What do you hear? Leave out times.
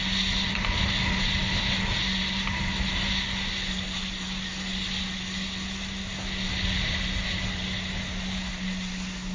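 Boat engine running at a steady, even drone while under way, with water hissing past the hull.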